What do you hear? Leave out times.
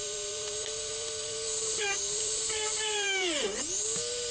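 Scattered clicks and taps as the wheel is fitted into the jig.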